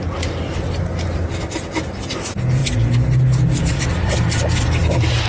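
Socket wrench on a long extension tightening the transmission oil pan bolts: faint, scattered ratchet clicks, a low hum through the middle, and one sharper click shortly before the end.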